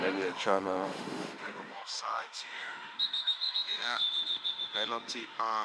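Several people's voices calling out in the background. About two and a half seconds in, a referee's pea whistle blows one long, high, slightly warbling note lasting nearly two seconds, signalling the end of the play.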